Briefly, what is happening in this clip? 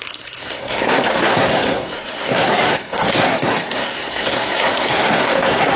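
Lumps of charcoal pouring and clattering into a wire-mesh metal firebox, with a run of sharp separate knocks and cracks as chunks drop and hit one another.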